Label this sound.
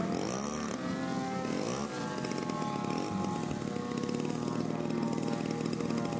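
model airplane engine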